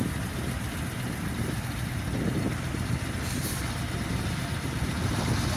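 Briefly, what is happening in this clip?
KamAZ truck with a loaded trailer driving over snow.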